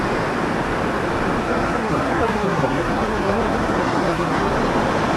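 Steady, even rushing outdoor background noise with no distinct events.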